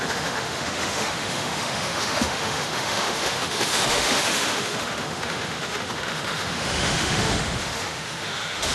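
Sea and wind: a steady rushing wash of waves that swells around the middle and again near the end.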